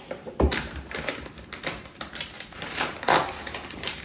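Plastic protein-powder pouch crinkling and crackling in irregular bursts as it is handled and pulled open, with a thump on the counter about half a second in.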